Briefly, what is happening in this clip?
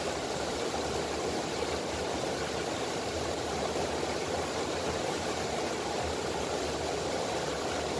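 Shallow stream water rushing steadily over the concrete floor of a culvert and spilling in a thin sheet over its concrete lip, a continuous even rushing.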